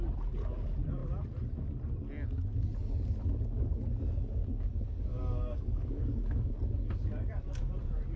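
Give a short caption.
Steady low rumble and wash of a boat at sea, with scattered clicks and knocks of fishing tackle and gear.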